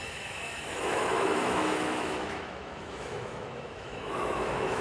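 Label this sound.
background noise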